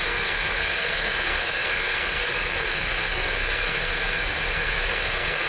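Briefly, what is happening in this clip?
Wind rush and road noise on a camera mounted on the front bonnet of a Porsche 911 (996) driven at speed.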